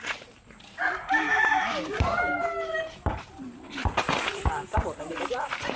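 A rooster crowing once, a long call of about two seconds that falls in pitch at the end. It is followed by several sharp knocks.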